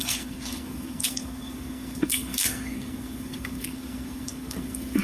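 Eating sounds of a seafood boil: a few scattered faint clicks and crackles as a boiled shrimp is chewed and its shell is peeled by hand, with a short soft rustle near the end, over a steady low hum.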